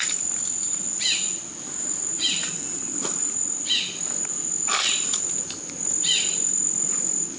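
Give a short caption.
Tropical rainforest ambience: a steady high-pitched insect drone.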